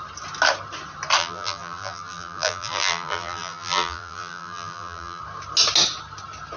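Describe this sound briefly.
A spoon scraping and knocking against a clay tajine as a thick sauce is stirred.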